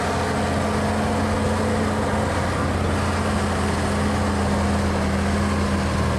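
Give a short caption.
Heavily loaded dump truck's diesel engine pulling past steadily, with tyre and road noise.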